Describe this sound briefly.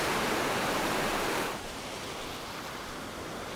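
Ocean surf breaking and washing up a beach.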